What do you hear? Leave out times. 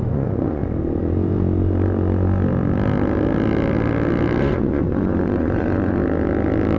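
Sport motorcycle engine running under way, its pitch climbing as it accelerates through the gears several times.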